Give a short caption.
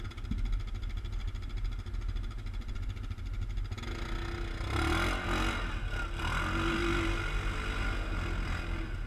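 ATV engine idling with a steady low rumble.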